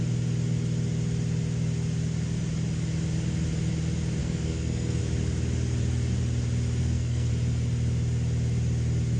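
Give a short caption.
Twin six-cylinder piston engines and propellers of a Beechcraft Baron B55 droning steadily in flight, heard inside the cabin as a constant low hum with several even tones.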